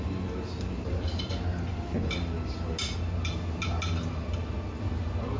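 Forks and spoons clinking against ceramic plates as people eat: a run of sharp clinks through the middle, the loudest about two and a half seconds in, over a steady low hum.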